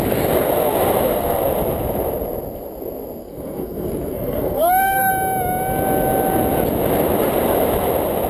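Wind rushing over an action camera's microphone in tandem paraglider flight, a steady buffeting noise. About four and a half seconds in, a high whoop slides up and is held for about two seconds, broken once.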